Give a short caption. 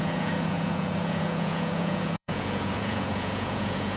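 Loud, steady rush and hum of commercial kitchen machinery: refrigeration units and fans running, with a low steady drone under the rush.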